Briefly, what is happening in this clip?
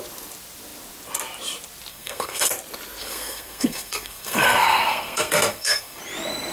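Metal lathe being set up and started.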